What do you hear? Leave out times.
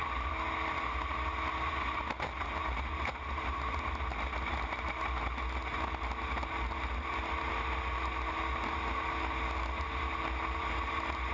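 Racing tunnel-hull jet boat's engine running steadily at racing speed, heard from the open cockpit with water and wind rush.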